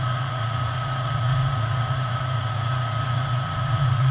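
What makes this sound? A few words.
CNC machine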